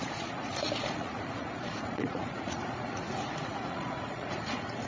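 Chopped spinach leaves being tipped and pressed down by hand into an aluminium pressure cooker, over a steady background noise. A light click comes about a second in and a sharp metal clink about two seconds in.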